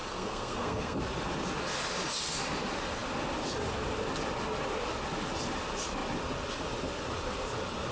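Tobu 10000 series electric train car running, heard from inside the car with the air conditioning on. There are a couple of thumps about a second in, a short hiss about two seconds in, and a few light rail-joint clicks after that.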